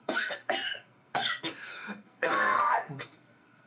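A man coughing and clearing his throat in a run of short bursts.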